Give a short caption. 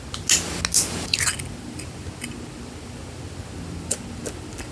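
Small plastic container being handled: sharp clicks and taps.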